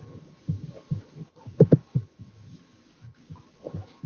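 Irregular low, muffled thumps, a few a second, with two louder ones close together near the middle, over a faint steady tone.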